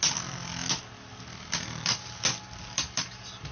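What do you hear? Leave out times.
Two Beyblade Burst tops, Cyclops C4 and Nightmare Luinor, launched into a plastic stadium: a loud whirring rush as they go in.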